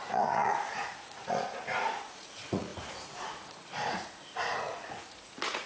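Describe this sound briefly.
Two dogs play-fighting, with a run of short growls and grumbles.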